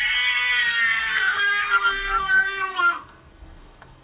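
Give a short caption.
Domestic cat yowling in three drawn-out calls.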